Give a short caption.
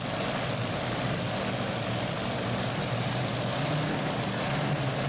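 Loud engine of a pulling truck running steadily at an even pitch, with no revving.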